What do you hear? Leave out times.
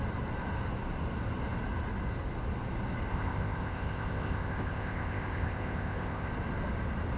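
Kintetsu 7000 series electric train running at steady speed through a tunnel, heard from inside the front car: a continuous low rumble of wheels on rail with a few steady high tones over it.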